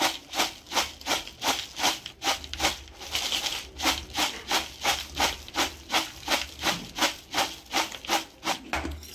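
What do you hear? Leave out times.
Dry puffed rice, sev and papdi being mixed in a plastic bowl.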